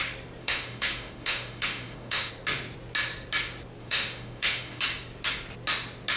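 Sharp, short clicks or taps repeating at about two and a half a second, fairly even, over a faint steady hum.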